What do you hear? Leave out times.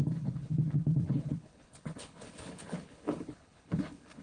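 Hard plastic parts of a Hozelock 2-in-1 hose reel rattling and knocking as the winding handle is pushed onto the hub and turned and the reel is moved.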